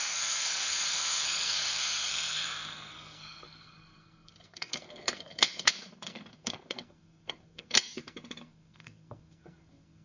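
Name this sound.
pressure pot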